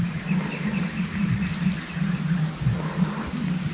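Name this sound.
animal chirp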